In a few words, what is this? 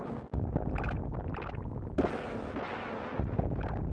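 booms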